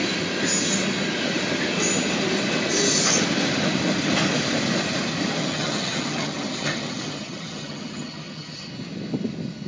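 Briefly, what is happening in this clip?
Loaded ballast hopper cars of a freight train rolling past, their steel wheels clattering on the rails with repeated high squeals.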